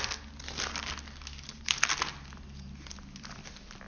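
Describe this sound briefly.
Paper rustling and crinkling in a few short bursts as sheets are handled.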